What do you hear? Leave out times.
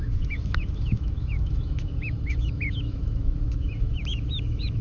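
A group of domestic ducklings peeping constantly, with many short, high calls overlapping one another, over a steady low rumble.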